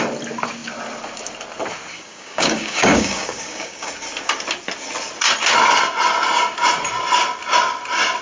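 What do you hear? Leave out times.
Metallic clinking and rattling of a linked ammunition belt of 7.62x54R cartridges being handled and dragged across a table, with scattered sharp clicks.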